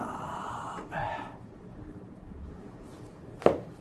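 Chiropractic adjustment of a seated patient's right shoulder: two short rushes of noise, then one sharp crack near the end as the thrust is given, the audible pop of the joint.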